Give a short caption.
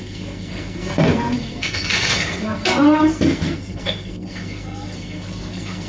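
Kitchen dishes and metal utensils being handled, with a few sharp clanks and knocks scattered through, over a steady low hum.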